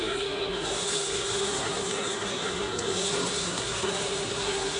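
Breadcrumb-coated chicken balls deep-frying in hot oil: a steady bubbling sizzle, with a steady hum alongside that fades near the end.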